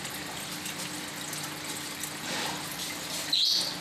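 Aquarium water trickling steadily, with a low steady hum underneath. A short, high-pitched squeak cuts in about three and a half seconds in.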